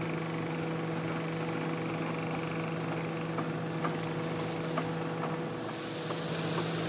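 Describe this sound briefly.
Large industrial carpet-processing machine running with a steady hum.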